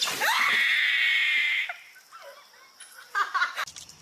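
A girl screams, high-pitched and held for about a second and a half after a quick rise in pitch, as a bucket of ice water is dumped over her.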